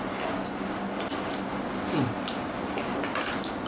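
Metal spoons clicking and scraping against a plate of egg in sauce, with chewing; a handful of sharp clicks, the loudest about a second in and a cluster near the end.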